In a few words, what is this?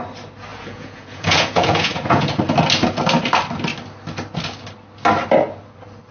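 food on tray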